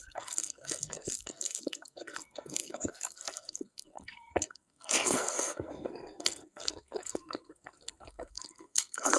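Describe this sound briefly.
Close-miked mouth sounds of a person eating rice and bharta by hand: steady chewing with wet clicks and smacks, and a few louder bites.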